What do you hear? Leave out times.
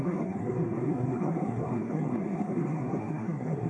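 Steady cabin noise of a Boeing 777-200 in flight: the even rush of the jet engines and airflow heard from inside the cabin by a window seat, with a faint steady hum running through it.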